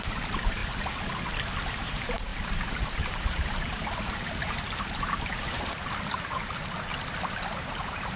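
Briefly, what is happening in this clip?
Steady rush of a small stream, with scattered sharp crackles and pops from a wood fire.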